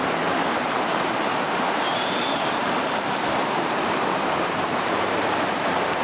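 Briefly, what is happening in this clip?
River in flood rushing and churning: a loud, steady wash of fast muddy water.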